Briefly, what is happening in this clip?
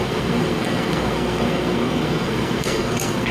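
Light metallic clicks and clinks of bolts being hand-threaded into the oil pump and engine case.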